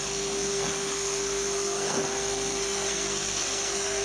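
Electric foam shredder running at steady speed: a constant whirring drone with a held hum and a high hiss.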